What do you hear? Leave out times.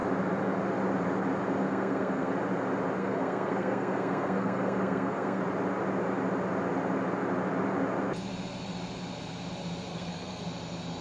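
Tweco Fabricator 141i inverter welder running during TIG welding: a steady hum and hiss with a few constant tones.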